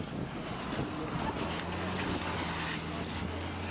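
A steady low engine hum sets in about one and a half seconds in, over a continuous rushing noise.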